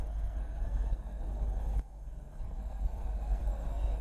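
Wind buffeting the microphone in a heavy, uneven rumble over a steady low noise from a distant approaching locomotive, with a brief lull about halfway through.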